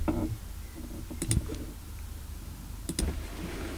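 Computer mouse clicking: a quick pair of clicks about one and a half seconds in, and another quick pair near the end, over a faint low hum.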